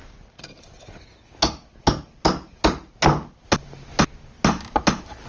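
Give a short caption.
Hammer driving masonry spring spikes through a 1x3 spruce nailing strip into a drilled concrete wall.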